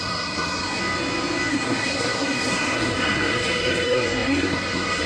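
Steady drone of machine-room equipment: a constant low hum with several steady pitched tones over it.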